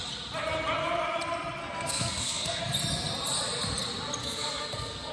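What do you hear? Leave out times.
Basketball game in an echoing sports hall: the ball bouncing repeatedly on the court while players call out to each other.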